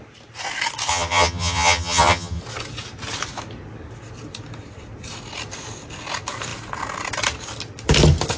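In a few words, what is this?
paper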